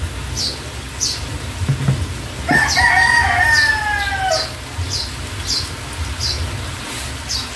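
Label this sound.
rooster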